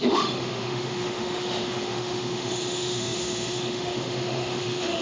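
Taiwan Railways EMU900 electric commuter train standing at the platform: a short rising whine about a quarter second in, then a steady hum with a hiss from its onboard machinery.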